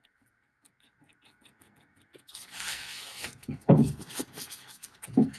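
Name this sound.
bar clamp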